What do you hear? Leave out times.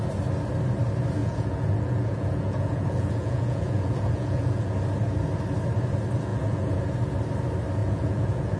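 Kitchen range-hood exhaust fan running with a steady low hum.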